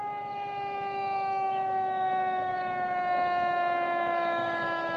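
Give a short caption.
Fire engine siren sounding one long, steady tone that slowly falls in pitch.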